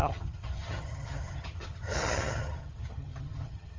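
A single breathy huff, a person exhaling or snorting for well under a second about two seconds in, over a steady low rumble.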